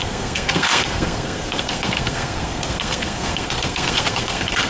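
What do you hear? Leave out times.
Typing on a computer keyboard.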